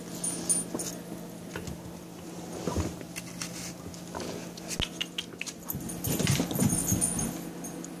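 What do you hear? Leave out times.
Soft knocks, rustles and pattering as a cat fetches a toy on carpet.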